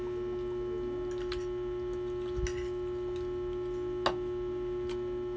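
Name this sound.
cutlery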